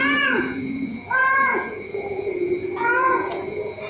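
Orange tabby domestic cat meowing four times, each meow rising then falling in pitch, about a second and a half apart.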